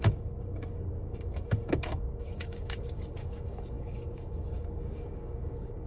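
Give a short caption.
Inside a car with the engine running: a steady low rumble with a faint steady hum.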